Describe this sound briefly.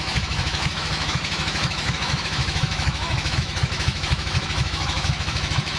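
Sawmill's engine running steadily with a fast, even low throb, not under cutting load.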